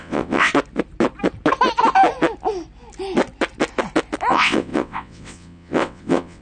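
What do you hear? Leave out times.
Baby laughing in a rapid run of short bursts.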